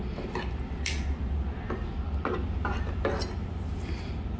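Stainless steel ladle stirring a thick coconut-milk vegetable stew in a clay pot, clinking and scraping against the pot several times, the sharpest knock about a second in.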